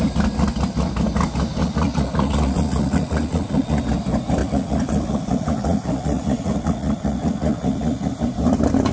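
LS V8 engine in a jet boat running at low speed with a loud, evenly pulsing exhaust through its water-injected pipes, then revving up hard about eight and a half seconds in, its pitch climbing steeply and holding high as the boat takes off.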